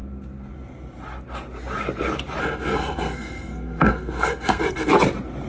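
Plastic kids' knives sawing back and forth through strawberries and scraping on a wooden cutting board, with one sharp knock on the board about three and a half seconds in.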